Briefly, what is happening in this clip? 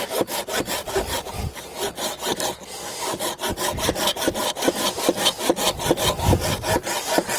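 Tajima G-Saw 240 folding saw, a hardened Japanese-steel blade that cuts on the pull stroke, sawing through wood in quick, even strokes.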